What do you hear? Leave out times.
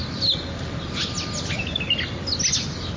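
Sparrows and other small songbirds chirping in short, sharp calls at irregular intervals, over a steady low background rumble.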